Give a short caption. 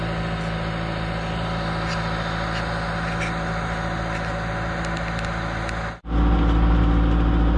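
Diesel engine of a mid-size excavator running steadily.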